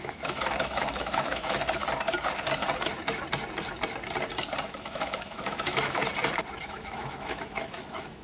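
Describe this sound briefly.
Wire balloon whisk beating flour into egg-yolk chiffon batter in a glass bowl: rapid clicking and scraping of the wires against the glass.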